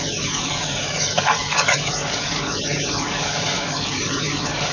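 A few small sharp clicks about one and a half seconds in, as hairpins are set into a pinned-up hairstyle, over a steady background hiss.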